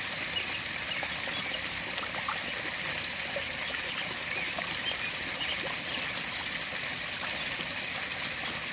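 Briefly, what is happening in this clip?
Steady trickling of pond water.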